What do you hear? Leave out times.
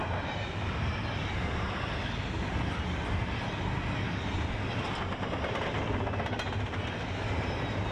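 Double-stack container well cars of a freight train rolling past at speed: a steady rumble with wheels clattering over the rail joints, and a few brief louder surges.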